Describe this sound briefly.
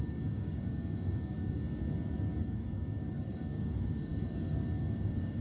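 Boeing 737-700's CFM56-7B jet engines at climb power, heard from inside the cabin during the initial climb just after takeoff: a steady, loud rumble with thin whining tones above it.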